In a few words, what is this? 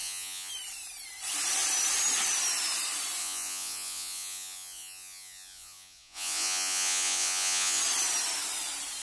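electric drill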